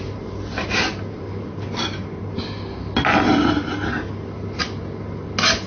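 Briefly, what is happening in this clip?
Knife slicing a tomato in short, irregular cutting strokes.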